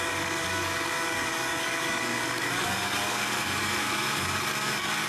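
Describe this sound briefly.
Electric countertop blender motor whirring steadily as it blends a thick jackfruit and banana milkshake.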